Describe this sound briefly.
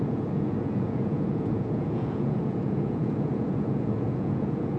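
Steady, deep cabin noise of an Airbus A330-200 climbing after take-off: engine and airflow noise heard from inside the passenger cabin, even in level throughout.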